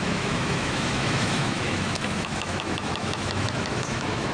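Kitchen knife slicing a banana on a wooden cutting board: a quick run of sharp taps, about six a second, starting about two seconds in. Steady street traffic noise runs underneath.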